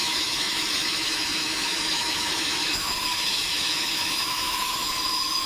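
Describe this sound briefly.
Band sawmill running steadily, a constant machine drone with a few held tones.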